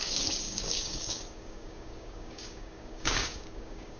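Water poured from a drinking glass, splashing onto a parrot's feathers and the towel beneath. The pour stops about one and a half seconds in, and two brief noises follow later.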